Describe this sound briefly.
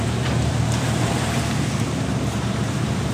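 Steady low hum of the schooner's onboard machinery running, with scattered light knocks and clicks.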